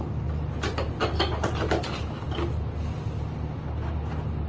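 Light clicks and taps of a clear plastic window piece being handled and fitted onto a 3D printed RC car body, clustered between about one and three seconds in, over a steady low hum.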